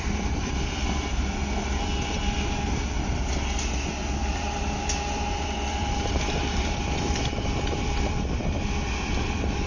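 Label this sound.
excavator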